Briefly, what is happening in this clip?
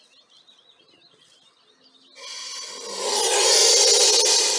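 Mute swan hissing as a threat display.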